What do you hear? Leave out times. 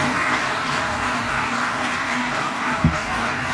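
Audience applauding steadily.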